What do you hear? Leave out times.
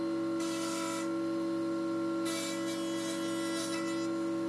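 Shaper running with a steady high whine while its straight bit cuts rabbets in beech flooring planks.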